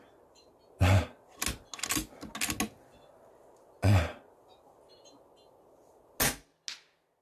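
Moderated .25 calibre PCP air rifle (Artemis M16A): a few clicks and clacks in the first half, then a single sharp shot about two thirds of the way in, followed half a second later by a much fainter tick.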